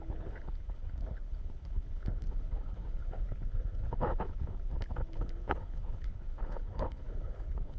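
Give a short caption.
Underwater sound picked up by a submerged camera.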